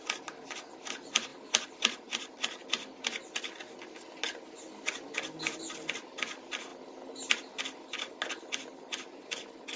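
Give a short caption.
Cleaver slicing tomatoes on a plastic cutting board.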